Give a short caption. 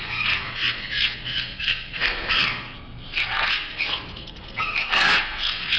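Many caged birds calling at once, canaries and small parrots such as budgerigars and lovebirds.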